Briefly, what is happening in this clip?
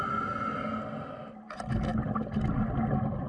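A diver breathing underwater through a regulator.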